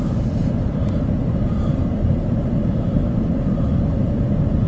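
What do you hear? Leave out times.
Loaded autorack freight train rolling past the crossing, a steady low rumble heard from inside a car, with faint short clicks here and there.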